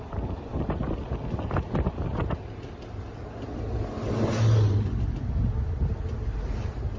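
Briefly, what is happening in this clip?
Wind rushing and buffeting against the microphone at the open window of a moving bus, over the bus's low road and engine noise.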